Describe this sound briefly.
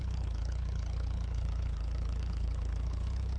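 Sporting-trials car engine running loudly at low, fairly steady revs as the car crawls over a grassy slope.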